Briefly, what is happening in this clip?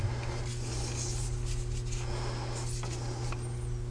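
Byrna Boost adapter halves being handled and pressed onto a Byrna SD launcher: faint rubbing and scattered small clicks as the two halves fail to clip together at the top, over a steady low hum.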